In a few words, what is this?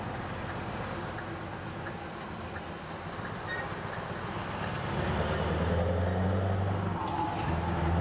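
truck engine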